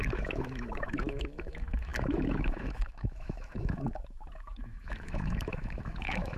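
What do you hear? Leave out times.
Seawater sloshing, splashing and gurgling around a camera at the waterline as it dips in and out of the sea, over a steady low underwater rumble. A few louder rushes of splashing and bubbles come.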